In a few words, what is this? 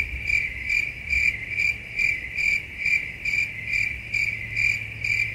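cricket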